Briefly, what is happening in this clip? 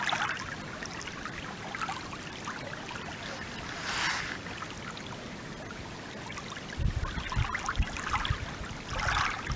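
Small lake waves lapping and splashing in irregular bursts.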